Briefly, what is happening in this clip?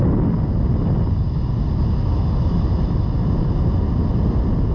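Steady rush of airflow buffeting the microphone of a camera mounted on a rigid-wing hang glider in flight, heaviest in the low end.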